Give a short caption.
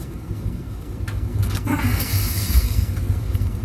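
A steady low rumble with a faint hum, broken by a few short scraping or rustling noises and light knocks.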